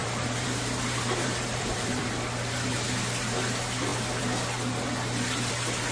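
Steady running noise of aquarium filtration in a fish room: trickling, bubbling water over a constant low pump hum.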